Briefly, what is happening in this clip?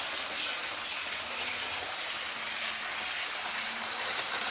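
Hornby OO gauge Class 395 Javelin model train running at high speed around a layout.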